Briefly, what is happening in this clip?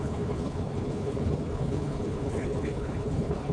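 Passenger train running, heard from inside the carriage.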